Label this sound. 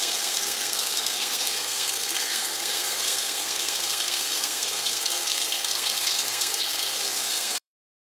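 running water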